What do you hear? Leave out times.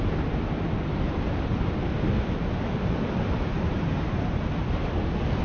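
Storm surf breaking and washing up a sandy beach in a steady, loud rush, with wind buffeting the microphone.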